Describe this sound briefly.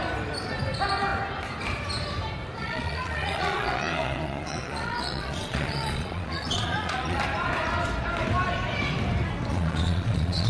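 Basketball game sound in a large echoing gym: a ball bouncing on the hardwood, and players' and spectators' voices calling out indistinctly throughout.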